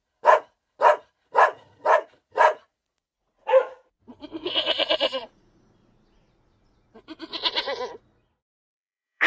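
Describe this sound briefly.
A sequence of animal calls.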